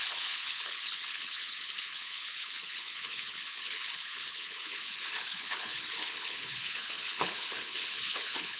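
Finely chopped onion sizzling steadily in hot oil, just added to a tempering of mustard and cumin seeds in a metal kadai. It is stirred with a spatula near the end, with a few light knocks against the pan.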